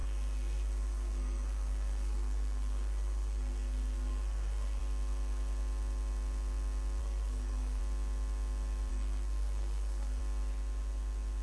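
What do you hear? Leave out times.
Steady electrical mains hum, with a few faint clicks.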